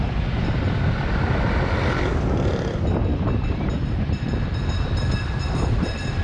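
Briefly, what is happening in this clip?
Wind rushing over the camera microphone and a motorcycle engine running at riding speed.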